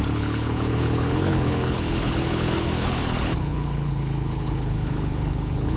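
Motorcycle engine running under way, holding a fairly steady note with a brief rise in pitch about one and a half seconds in. A rushing noise above the engine falls away about three and a half seconds in.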